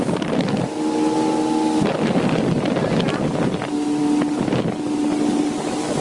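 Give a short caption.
Jet ski engine running as the craft cruises.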